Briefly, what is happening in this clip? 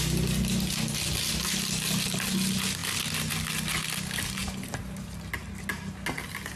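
A spoon stirring and scraping in a mixing bowl of condensed and powdered milk.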